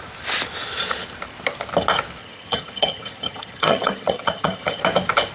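Steel hub parts clicking and clinking against each other as they are worked onto a Dana 44 front wheel hub by hand, with the clicks coming thicker in the second half.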